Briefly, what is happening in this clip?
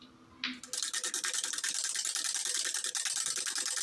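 Hand-held wire balloon whisk beating egg white in a plastic bowl: fast, continuous clattering of the wires against the bowl.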